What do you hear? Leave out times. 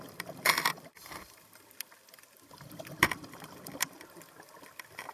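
Underwater sound.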